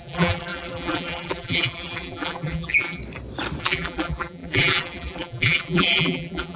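A person chewing a mouthful of string bean and beef adobo, with soft wet smacks and small clicks throughout; two sharper clicks come about four and a half and five and a half seconds in.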